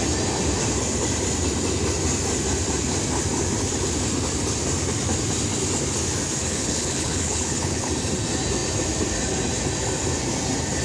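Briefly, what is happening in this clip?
Freight train's cars (tank cars, covered hoppers, boxcars) rolling past close by: a loud, steady rumble and clatter of steel wheels on rail, with a high hiss above it.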